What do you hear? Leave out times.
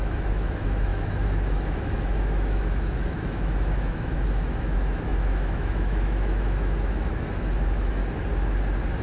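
Tugboat's diesel engines, which drive Voith Schneider propellers, running steadily: a low, even rumble heard from the wheelhouse.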